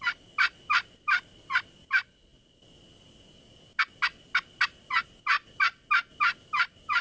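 Turkey pot call (friction call) worked with a wooden striker, giving hen yelps: a run of six, a pause of under two seconds, then a longer run of about eleven.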